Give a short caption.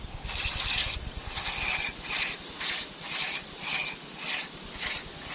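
Spinning reel being cranked during a lure retrieve.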